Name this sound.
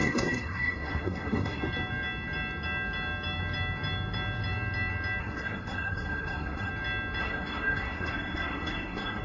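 crossing bell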